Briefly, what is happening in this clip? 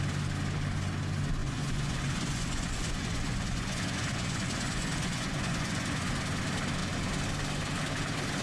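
Heavy harvest machinery running steadily: a diesel engine drone over a broad hiss.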